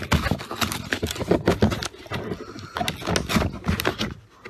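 A boxed tool kit being handled and tipped against a wooden workbench: irregular clicks and knocks from the packaging and the loose parts inside, several a second, easing off near the end.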